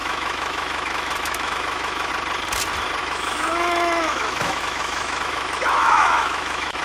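A tractor engine idling steadily. A brief whistle that rises and falls comes about three and a half seconds in, and a short hiss about five and a half seconds in.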